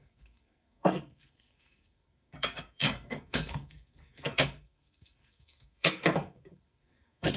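Short metallic clicks and clinks, about six scattered over several seconds, from an RCBS 9mm seater/crimp die and its lock nut being turned and locked down by hand on the steel threads of a reloading press.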